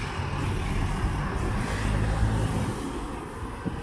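Road traffic: a motor vehicle's engine passing close by, swelling to its loudest about two seconds in and then easing off.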